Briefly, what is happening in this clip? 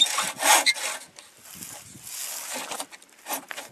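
Hand saw cutting through a piece of plywood, back-and-forth strokes rasping through the wood.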